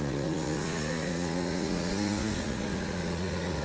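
Modified Vespa scooter's two-stroke engine with a crankcase-mounted ('intake tanam') intake, under way: its note climbs steadily as it accelerates for about two and a half seconds, then eases slightly as the throttle holds, with wind noise on the microphone.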